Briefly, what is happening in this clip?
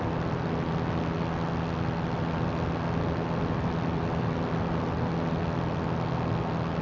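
CGS Hawk ultralight's engine and propeller running steadily in cruise flight, a constant drone with a rush of air over it and no change in pitch.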